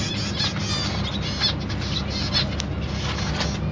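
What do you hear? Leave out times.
Small aviary birds, budgerigar-like parrots and finches, chirping and twittering continuously in many short calls, with a few sharp flutters of wings, over a low steady hum.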